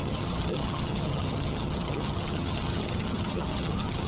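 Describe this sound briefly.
Steady road noise heard inside a car's cabin as it drives on a wet highway: tyres hissing on the wet pavement under a low drone, with rain spattering on the windshield in small scattered ticks.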